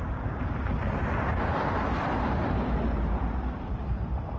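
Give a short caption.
Road traffic passing: several vehicles go by one after another, each a rising and fading rush of tyre and engine noise.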